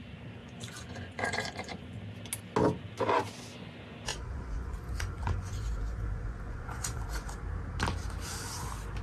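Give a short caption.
A drinking glass and a plastic blender jar being handled on a kitchen counter: a few sharp knocks as they are set down, with liquid sloshing and dripping between them.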